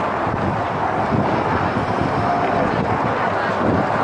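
Steady outdoor background noise with a few faint soft thuds, from a horse cantering on a sand arena.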